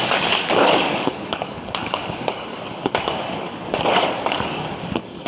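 Fireworks and firecrackers going off: many sharp bangs at irregular intervals, mixed with a few longer rushes of noise, the loudest near the end.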